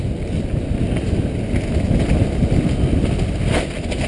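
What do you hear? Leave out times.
Wind buffeting a helmet-mounted camera's microphone while riding a mountain bike fast downhill on a dirt trail, mixed with tyre and bike rattle.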